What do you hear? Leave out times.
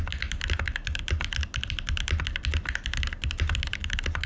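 Continuous typing on a 60% mechanical keyboard: a frosted acrylic Tofu 60 case with an aluminium plate and case foam, FFF switches lubed with 205g0 and fitted with Durock films, and Durock v1 stabilisers. A steady stream of keystroke clacks.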